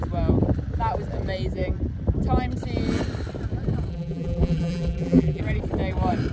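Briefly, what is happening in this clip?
Strong wind buffeting the microphone, a dense low rumble, with a woman talking underneath and her words largely drowned out.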